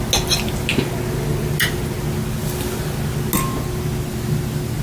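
A metal fork clinking lightly against a plate and a glass bowl of hot sauce: about five short clicks, the last with a brief ring.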